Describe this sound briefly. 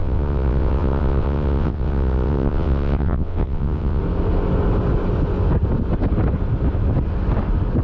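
Heavy wind buffeting on the microphone of a moving motorcycle, a constant rumble, with the bike's engine giving a faint steady hum underneath.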